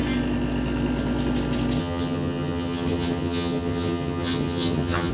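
Steady low electrical hum of a homemade refrigerator egg incubator, whose small 12-volt fan runs continuously to circulate the bulb's heat. There is a faint click about four and a half seconds in, where one tone in the hum stops.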